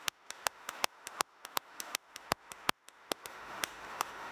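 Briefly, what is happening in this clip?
Audience applauding an award recipient.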